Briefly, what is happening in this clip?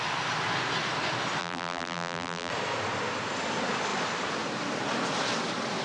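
A steady rushing noise.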